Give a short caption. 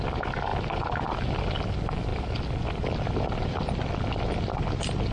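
Pot of mushroom and meat soup boiling over a campfire: a faint steady bubbling with scattered small pops.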